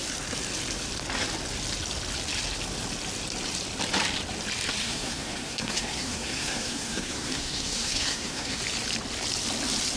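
Water spraying from a hose nozzle onto wet gravel in a plastic classifier sieve over a bucket: a steady hiss and trickle of water washing through the material, with a few sharp clicks.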